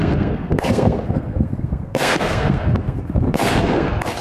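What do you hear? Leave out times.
NICO Rhino 16-shot category F2 firework cake firing its shots in a steady series.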